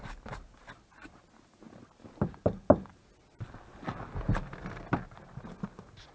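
A VAZ 2105 (Lada) car door being opened and a person climbing into the driver's seat: a run of clicks and knocks, with three sharper knocks a little before halfway, then rustling and shuffling as he settles in.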